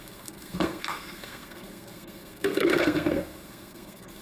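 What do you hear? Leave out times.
Plastic mixing bowls and a pot being handled while soap batter is poured and divided among them: scattered knocks and clatter.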